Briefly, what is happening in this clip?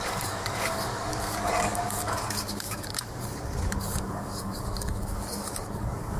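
LGB garden-railway track section handled by hand, with scattered clicks of its brass rails and plastic sleepers.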